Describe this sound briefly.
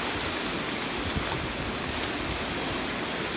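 Fast-flowing muddy river rushing steadily: a constant, even noise of turbulent water, with a few brief louder moments.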